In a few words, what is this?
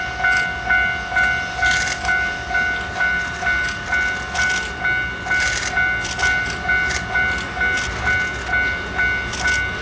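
crossing alarm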